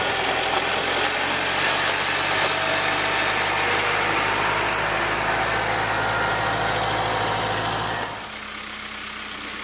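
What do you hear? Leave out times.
Kubota M6060 tractor's four-cylinder diesel engine running close by, its note shifting a few times.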